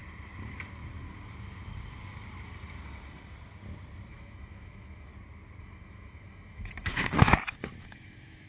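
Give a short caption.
Motorcycle engines running at low revs with wind on the microphone, a steady low rumble.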